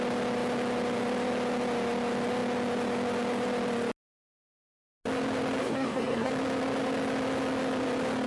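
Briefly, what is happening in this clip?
Quadcopter's electric motors and propellers running in flight, a loud, steady hum picked up by a phone mounted on the drone.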